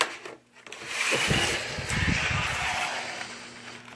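Clear plastic sheeting rustling and crinkling as a plaster volcano model sitting on it is moved across a table. There is a click near the start and soft knocks as the models are set down.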